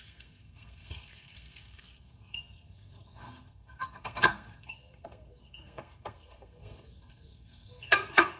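Metal-on-metal clinks and taps as a scissor jack is set and worked under the car's front suspension. There is one sharp ringing clink about halfway through, and two more in quick succession near the end.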